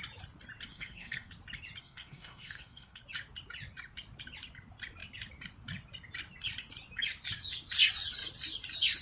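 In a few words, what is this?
bird chicks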